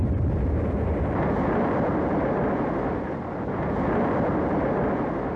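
A large explosion: it hits suddenly and goes on as a long, deep rumbling noise that holds steady for several seconds, then fades slightly near the end.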